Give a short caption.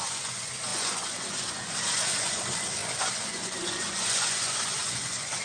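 Shark Rotator upright vacuum running on carpet, its motor whining steadily under a rush of air, sucking up scattered debris with a crackling crunch.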